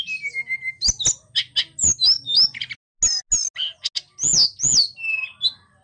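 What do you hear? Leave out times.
Male sulingan gunung (a blue-and-orange flycatcher) singing hard, with a near-continuous run of varied high whistles, quick trills and sharp chips, broken only by brief pauses.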